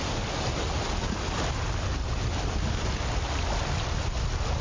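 Surf washing and foaming over lava rocks at the water's edge, a continuous rushing hiss, with wind buffeting the microphone in a heavy low rumble.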